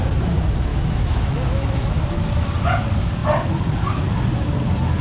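Tricycle's motorcycle engine running steadily on the move, with a dog barking a few times past the middle.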